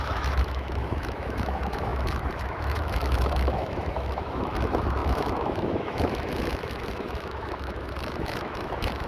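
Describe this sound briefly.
Wind buffeting the microphone on a moving bicycle: a steady low rumble with a rushing hiss over it.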